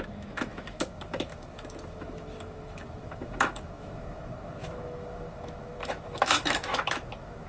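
Small makeup products and packaging clicking and clattering as a drawer is rummaged through: scattered light clicks and knocks, with a quick run of them about six seconds in.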